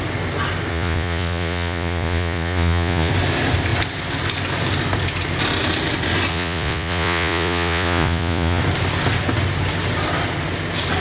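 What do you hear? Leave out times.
Hitachi 870 LCR demolition excavator's six-cylinder Isuzu diesel running under load while its hydraulic crusher bites into a concrete building. Concrete crunches and cracks and rubble falls throughout.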